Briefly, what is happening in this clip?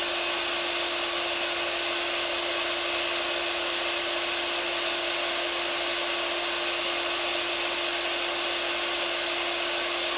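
iTeraCare terahertz blower's small fan running steadily: an even whir with a constant mid-pitched hum and a faint high whine.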